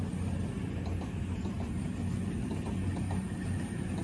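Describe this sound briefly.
Two coupled CrossCountry Class 220 Voyager diesel-electric trains pull away and pass over a level crossing.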